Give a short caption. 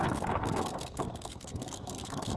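Strong, gusting wind buffeting the microphone, a loud rushing noise that swells and drops irregularly.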